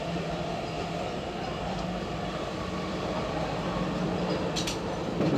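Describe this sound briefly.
Athens Metro Line 1 electric train running along the track with a steady hum and rumble.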